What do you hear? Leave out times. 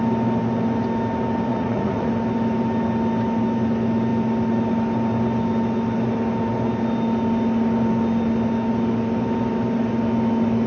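Helicopter running steadily on the ground, heard from inside the open cabin: an even rushing noise under a steady hum and a fainter, higher whine.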